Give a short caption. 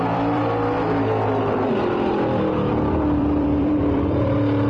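Engine of an open-wheel modified race car lapping a short oval track alone at speed.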